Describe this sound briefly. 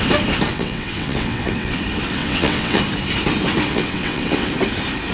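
Freight container wagons rolling past close by, their wheels clattering continuously over the rail joints.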